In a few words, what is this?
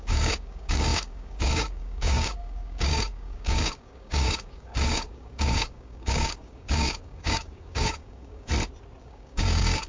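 tufting gun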